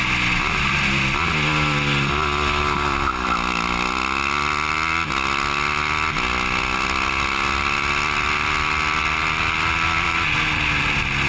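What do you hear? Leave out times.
Yamaha WR250F single-cylinder four-stroke engine in a go-kart, running hard under load, its pitch climbing and dropping again and again as the kart accelerates and slows for corners.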